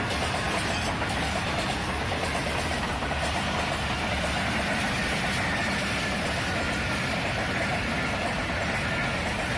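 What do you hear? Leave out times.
Passenger train coaches running past at speed.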